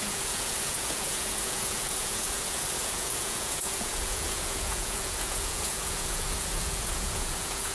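Steady rain: a dense, even hiss with scattered small drop ticks, and one sharper drop tick a little over three and a half seconds in.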